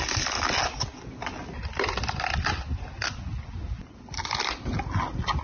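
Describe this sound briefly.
Giant panda biting and chewing bamboo shoots: irregular crunching and sharp cracks as the fibrous stalk is bitten off and chewed.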